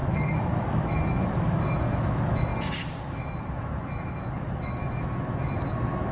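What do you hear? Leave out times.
End-cab diesel switcher locomotive running with a steady low engine rumble.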